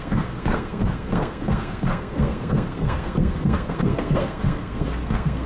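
Soccer ball being tapped between the feet and bouncing on a tile floor: soft, regular thuds about three a second, thinning out near the end.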